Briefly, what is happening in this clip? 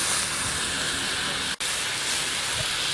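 Leafy greens sizzling as they stir-fry in a metal wok, a steady hiss.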